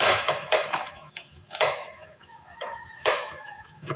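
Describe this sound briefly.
Screwdriver turning the screw of a small clamp on a gold alloy fitting on a scooter's drain tube: sharp metal clicks and taps at uneven intervals.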